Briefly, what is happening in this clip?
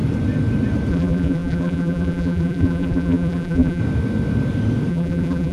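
Steady cabin noise inside a Boeing 737-700 airliner in flight on approach, with its wing flaps extended. Its CFM56 engines and the airflow make a dense low rumble, with two thin steady tones, one mid-pitched and one higher, running through it unchanged.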